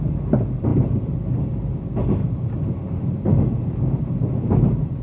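Interior running noise of a JR 381 series limited express train at speed, heard inside its rear panorama car: a steady low rumble with five short knocks about a second apart.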